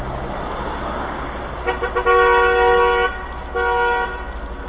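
Car horn honking: a couple of quick taps, then a long honk of about a second and a shorter second honk, sounding a steady two-note chord. A low steady hum runs underneath.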